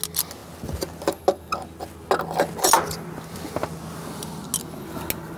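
Cleco pliers and spring-loaded Cleco sheet-metal fasteners clicking and clinking as the fasteners are pushed into drilled holes to hold a bracket in place: scattered sharp metallic clicks, the loudest about two and a half seconds in.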